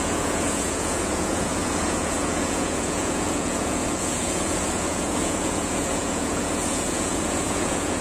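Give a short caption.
Prachi tractor-driven paddy thresher running steadily under load as paddy sheaves are fed in, its threshing drum and the tractor engine making a loud, even mechanical drone.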